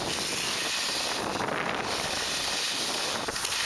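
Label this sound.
skiing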